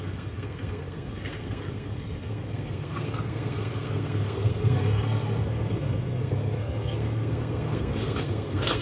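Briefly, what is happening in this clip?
Songthaew pickup-truck shared taxi on the move, heard from its open rear passenger bed: a steady low engine hum with road and traffic noise and a few short rattles.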